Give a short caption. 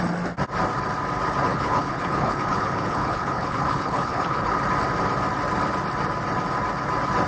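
Old half-horsepower, 1725 rpm electric motor running steadily under load while driving a car alternator, pulled down to about 1676 rpm. A steady hum.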